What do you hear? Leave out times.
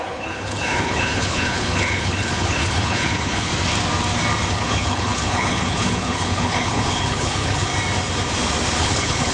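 A train rolling past close by.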